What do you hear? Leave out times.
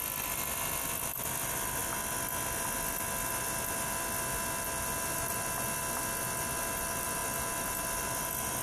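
A 42 kHz ultrasonic cleaner running with its water bath agitated: a steady electric hum made of several held tones over a high hiss.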